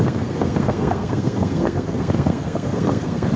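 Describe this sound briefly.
Wind buffeting the microphone over the noise of a motorcycle riding slowly on a dirt road, with many small clicks and rattles scattered throughout.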